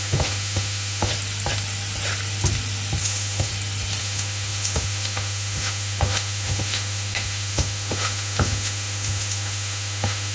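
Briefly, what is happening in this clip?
Chopped garlic sizzling in hot oil in a non-stick kadai, stirred with a wooden spatula that clicks and scrapes against the pan many times. This is the garlic being fried until it turns a little brown. A steady low hum runs underneath.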